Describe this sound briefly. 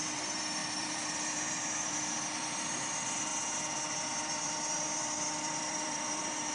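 CNC router spindle cutting a clear acrylic sheet while the dust extraction vacuum draws through the brush dust shoe.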